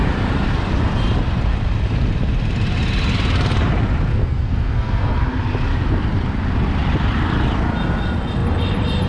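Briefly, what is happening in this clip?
Busy town-street traffic heard from a moving vehicle: a steady low road rumble throughout.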